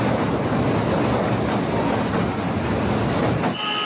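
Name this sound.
train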